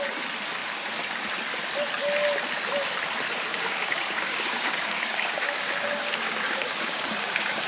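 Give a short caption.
Stream running steadily below.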